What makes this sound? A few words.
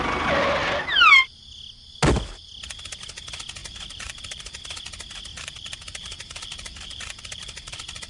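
crickets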